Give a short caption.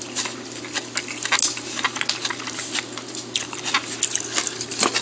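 A person chewing food close to the microphone.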